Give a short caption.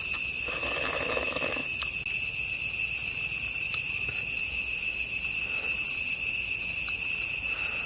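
Forest insects, such as crickets or cicadas, trilling as one steady, high-pitched, unbroken drone.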